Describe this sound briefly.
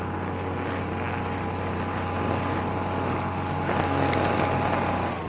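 Two-stroke engine of a NAC-BC520V petrol brush cutter running while its line head cuts long grass.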